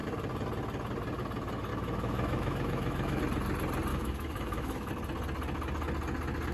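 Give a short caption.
Farmtrac tractor's diesel engine running while the tractor is driven slowly, heard from the driver's seat.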